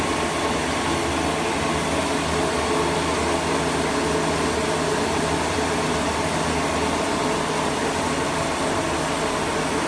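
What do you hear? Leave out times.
Plastic recycling extrusion and pelletizing line running: a steady, even machine hum.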